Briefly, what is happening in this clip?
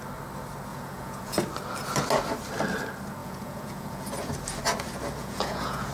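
Scattered small clicks and taps from handling a printed circuit board while pushing capacitor leads into its holes.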